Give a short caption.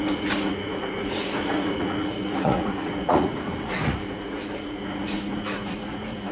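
An appliance motor running with a steady, even hum.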